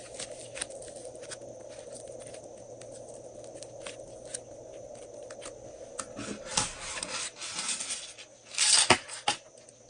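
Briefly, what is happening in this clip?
Hands squeezing, kneading and pulling apart soft modelling clay, making small sticky tearing and crackling sounds with scattered sharp clicks.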